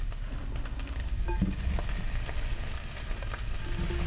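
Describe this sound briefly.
Cauliflower florets, sweet pepper strips and red onion sizzling as they are dropped by hand into hot coconut oil in a stainless steel sauté pan over medium-high heat, a steady hiss with many small spitting pops.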